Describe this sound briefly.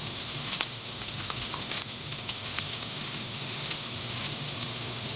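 Food frying on a flat-top griddle: a steady sizzle with occasional sharp ticks.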